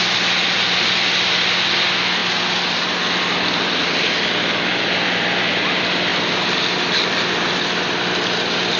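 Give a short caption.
Claas Dominator 108 combine harvester running steadily while harvesting maize with a six-row corn header: diesel engine and threshing machinery with a constant hum.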